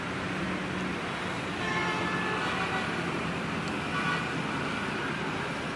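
Street traffic noise from motorbikes and cars passing on a busy road, a steady running hum, with a few short horn beeps about one and a half seconds in and again near the middle.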